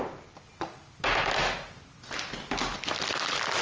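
Hard plastic CGC comic slabs being handled and moved: a short scraping rustle about a second in, then a longer rustle with light clicks and taps in the second half.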